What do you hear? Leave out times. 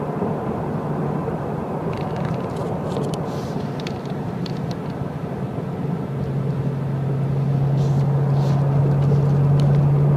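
A car driving, heard from inside: engine drone and road rumble, the drone swelling in several stretches and rising slightly in pitch within them.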